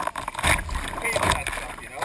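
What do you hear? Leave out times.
Kayak paddle strokes dipping and splashing in the water beside the hull, heard close up from the deck, with irregular knocks and slaps against the hull.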